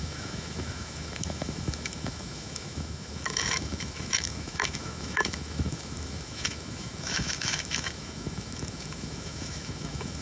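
A flat wooden stick scraping briefly on a stone slab as it is worked under a flat wheat cake cooking by the fire, with two sharp clicks a little over half a second apart near the middle.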